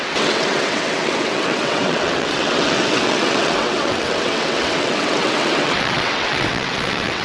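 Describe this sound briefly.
Lake waves washing onto a sandy beach, with wind over the microphone.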